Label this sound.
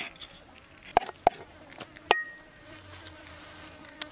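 water splashing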